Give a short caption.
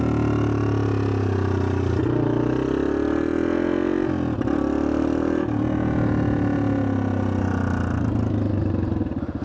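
Motorcycle engine heard from the rider's seat while riding, its pitch rising and dropping in steps as it accelerates and shifts.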